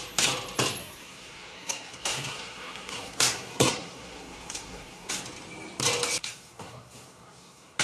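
Metal bench scraper knocking and clacking on a steel work table as bread dough is cut into portions: irregular sharp knocks, thinning out near the end, over a low steady hum.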